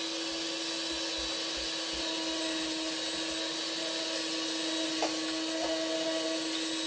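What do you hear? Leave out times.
Electric hand mixer running steadily on a low speed setting, its beaters whisking batter in a plastic jug, with a constant motor hum.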